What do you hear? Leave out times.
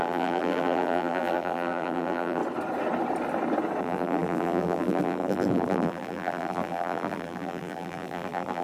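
Express passenger train running, a steady rumble of wheels and carriage noise.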